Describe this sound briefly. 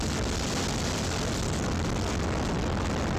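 Yamaha Raptor 700 ATV's single-cylinder four-stroke engine revving and pulling hard as the quad is lifted onto its rear wheels and held in a wheelie, the pitch rising and falling with the throttle.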